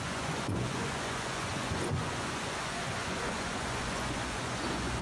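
Waterfall plunging into a gorge pool: a steady, even rushing of falling water. A few short knocks sound over it, the loudest about a second in.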